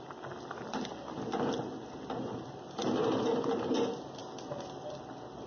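Beef and tomato stew bubbling at a boil in a large frying pan, with a spatula stirring and scraping through it in two stretches, about one and a half and three seconds in.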